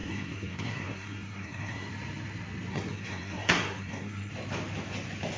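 Steady hum of the gym's wall fans with sparring strikes landing as a few sharp slaps on padded protective gear, the loudest about three and a half seconds in.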